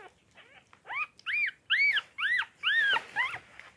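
Newborn miniature pinscher puppy crying: about six high, squeaky calls, each rising then falling in pitch, coming in quick succession from about a second in.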